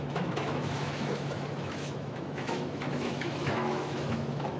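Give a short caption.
A knife picking and cutting the stitched seam of a woven plastic sack, with irregular scratchy snips and rustling of the sack, over a steady low hum.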